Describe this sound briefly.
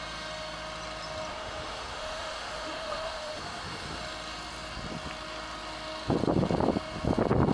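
Land Tamer amphibious vehicle's engine running steadily as it drives across the water: an even hum with a held droning tone.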